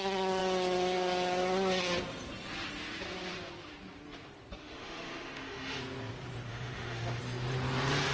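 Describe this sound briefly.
Rally car engine revving hard under load as the car passes, its pitch rising and falling.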